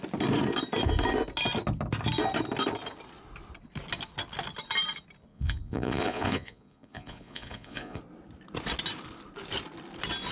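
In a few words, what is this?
scrap metal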